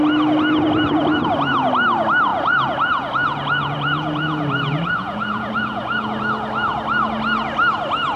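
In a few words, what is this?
siren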